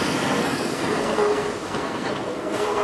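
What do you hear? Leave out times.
Steam locomotive passing with its whistle.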